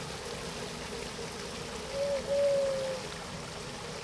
Soundscapes > Urban
20251024 ParcCanBatllo Nature Water Nice Relaxing
Urban Ambience Recording in collab with EMAV Audiovisual School, Barcelona, November 2026. Using a Zoom H-1 Recorder.
Nature, Nice, Relaxing, Water